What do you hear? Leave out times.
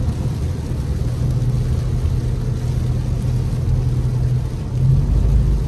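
Car driving on a rain-soaked road, heard from inside the cabin: a steady engine drone under an even hiss of tyres on wet pavement and rain on the car.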